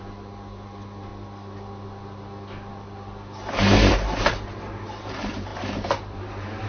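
Industrial sewing machine hums steadily. About three and a half seconds in it stitches in one short burst, then makes a few brief stitches and clicks.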